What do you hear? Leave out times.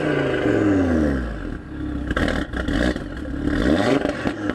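2017 Audi TT RS's turbocharged five-cylinder engine, revved through its sports exhaust while standing still: about five rev blips, each rising and falling, with sharp pops and cracks as the revs drop.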